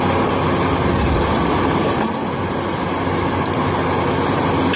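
Komatsu hydraulic excavator running steadily as it digs: a dense, even engine rumble that starts abruptly.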